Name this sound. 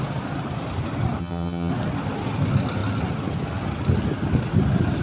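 vehicle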